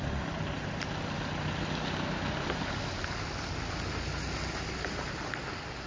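Steady outdoor background noise: a low rumble with a hiss over it, broken by a few faint ticks, easing slightly near the end.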